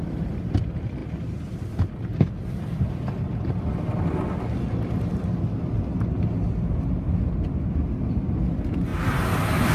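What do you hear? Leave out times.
Automatic car wash heard from inside the car's cabin: a steady low rumble of water and wash brushes working over the body, with a few sharp knocks.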